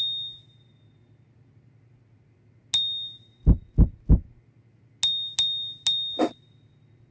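A series of sharp bell dings, six in all, each ringing briefly and fading. About halfway through come three low thuds in quick succession, and a short lower sound falls among the later dings.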